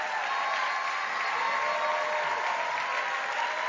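Large crowd applauding steadily, with a few voices calling out above the clapping.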